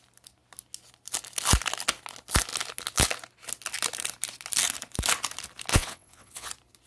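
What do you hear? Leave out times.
Foil wrapper of an Upper Deck hockey card pack being torn open and crinkled by hand.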